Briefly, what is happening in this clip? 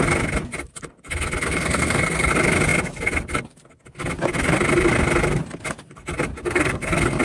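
Small fold-out saw blade of an orange Mikov Praktik pocket knife rasping back and forth through a round wooden stick held in a vise.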